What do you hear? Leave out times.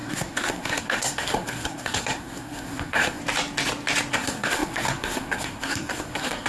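A tarot deck being shuffled by hand: a steady run of soft, irregular card clicks and flutters, with a faint steady hum underneath.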